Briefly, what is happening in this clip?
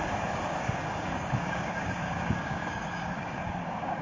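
Passenger train that has just run through at speed receding into the distance, its rumble fading steadily, with a few faint sharp knocks along the way.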